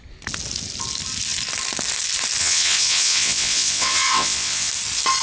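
Sliced onions sizzling and frying on a hot round steel griddle, with a spatula stirring and scraping them across the metal several times. The sizzle comes in about half a second in and builds to a steady hiss.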